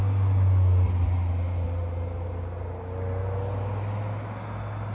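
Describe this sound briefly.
Volvo B7TL double-decker bus's six-cylinder diesel engine working hard.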